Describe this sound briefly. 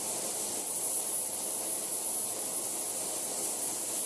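JetCat PHT2 model turboshaft turbine running steadily in a radio-controlled Alouette II scale helicopter: a constant high-pitched whine over a steady rushing exhaust noise.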